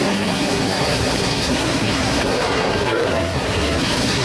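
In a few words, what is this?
freight train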